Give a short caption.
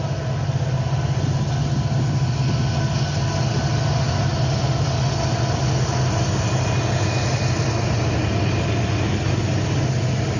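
Norfolk Southern diesel freight locomotives running with a steady low drone as the train works around the curve.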